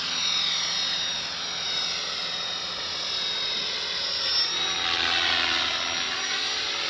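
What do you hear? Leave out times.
Blade 550X electric RC helicopter in flight: a steady high motor and gear whine over the rotor noise, which swells and sweeps up and down in pitch in waves as the helicopter passes and banks.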